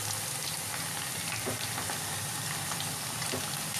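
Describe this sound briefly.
Potato and onion pakoras deep-frying in hot oil in a kadhai: a steady sizzle with frequent small pops and crackles, as a slotted spoon stirs and turns them in the oil.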